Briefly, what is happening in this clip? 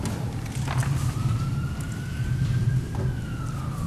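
An emergency vehicle's siren wailing, faint and far off.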